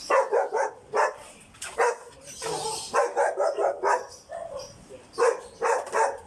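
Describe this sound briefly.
A dog barking in quick runs of barks, on and off, several bursts with short pauses between.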